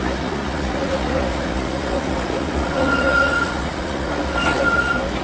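Darjeeling Himalayan Railway narrow-gauge train running, heard from a coach window: a steady rumble of the coach on the rails. Two brief high squeals in the second half, from the wheels on the tight curve.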